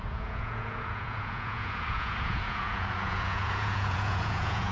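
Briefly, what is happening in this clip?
Cars driving past on a race track one after another.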